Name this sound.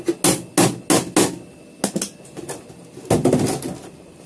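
hammering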